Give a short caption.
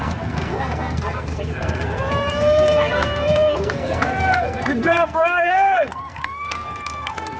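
A voice calling out in long, drawn-out words, with several held, gliding vowels, over a steady low background rumble and crowd murmur.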